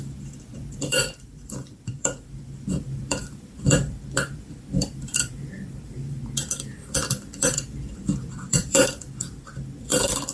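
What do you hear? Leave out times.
Tiny magnets clicking into place one at a time in the pockets of a fidget slider's metal plates as they are pulled off a rod of stacked magnets: a string of small, sharp, irregular clicks.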